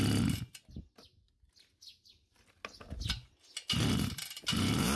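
Kioritz two-stroke brush-cutter engine being pull-started: the recoil starter rope is yanked three times, at the start, about four seconds in and just after, each pull a short burst of cranking with quiet between.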